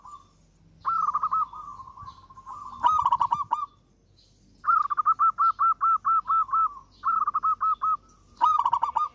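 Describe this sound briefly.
Zebra dove cooing.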